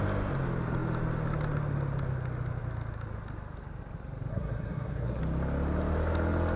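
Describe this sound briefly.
Motor scooter engine running while riding.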